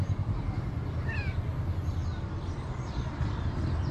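A cat gives one short, falling mew about one and a half seconds in, over a steady low rumble.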